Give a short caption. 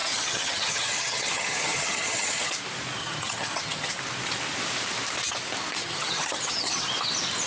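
Bark and kindling being laid into a small wood-burning stove's firebox, with scattered clicks and knocks of wood on the stove's metal.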